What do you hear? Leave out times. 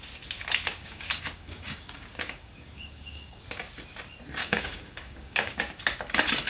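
Paper money rustling as a banknote is folded and slid into a small paper envelope: a run of short, irregular crinkles and light taps with brief quiet gaps.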